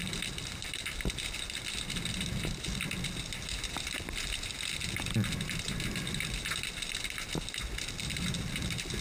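Underwater crackle in a kelp forest: a dense, steady crackling of tiny clicks, with a few sharper single clicks, the loudest near the middle, and a short low thud about five seconds in.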